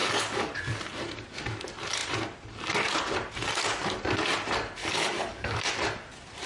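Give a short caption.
Soft iceberg slime being pressed and kneaded by hand.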